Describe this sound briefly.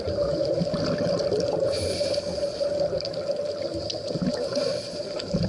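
Scuba diver breathing through a regulator underwater: a hiss on each inhale and a rumbling gush of exhaled bubbles, about four breaths in a slow, even cycle, over a steady hum.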